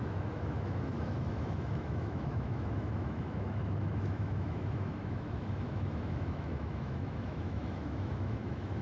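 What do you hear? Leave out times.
Steady low rumble of city motor traffic and engines, continuous and even, with no single vehicle standing out.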